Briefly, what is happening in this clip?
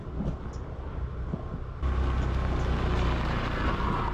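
Suzuki scooter riding over a rough dirt track, its engine and the jolting under a heavy low rumble of wind on the handlebar microphone.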